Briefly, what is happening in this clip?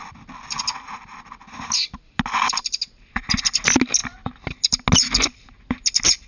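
Angry stoat chattering in short runs of high squeaks, with sharp clicks and knocks in between.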